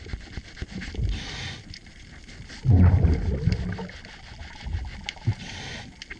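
A scuba diver breathing underwater through a regulator: an inhale hiss about a second in, a loud burst of exhaled bubbles about two and a half seconds in, then another inhale hiss about five and a half seconds in. A few sharp clicks in between.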